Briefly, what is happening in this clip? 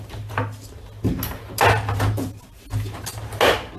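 Sharp plastic snaps and clicks as a plastic pry tool pops the latches of a Razer BlackWidow Ultimate keyboard's bottom case, irregularly spaced, the loudest over the first two-thirds, with lighter taps and handling noise between and after.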